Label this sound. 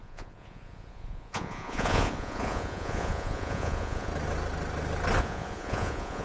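tractor engine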